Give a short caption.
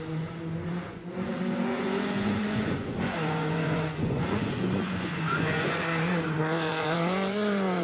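Volkswagen Lupo slalom car's engine revving up and dropping off again and again as it accelerates and brakes between cone chicanes, with short lifts and climbs in pitch through the gears.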